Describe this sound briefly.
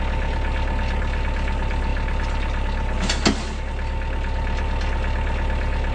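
Kioti DK40se tractor's diesel engine running steadily, driving the PTO skidding winch as it takes up light tension on its cable.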